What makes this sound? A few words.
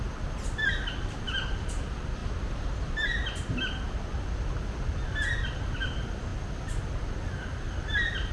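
bird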